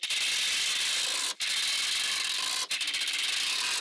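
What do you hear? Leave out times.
Small magnetic balls clicking as they snap together, in sharp separate clicks.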